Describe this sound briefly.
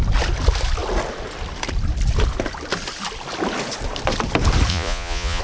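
Sea water splashing and sloshing against a boat's hull as a hooked halibut is hauled thrashing to the surface, with a steady low rumble and many sharp crackles of spray.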